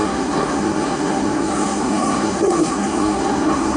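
Electric pressure washer running steadily, its motor humming over the hiss of the water spray.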